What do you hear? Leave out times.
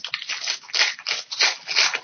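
Trading-card pack wrapper crinkling and tearing as a pack of hockey cards is ripped open.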